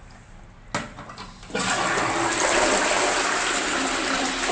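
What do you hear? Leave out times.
Newly installed INNO WC1009S close-coupled dual-flush toilet being flushed.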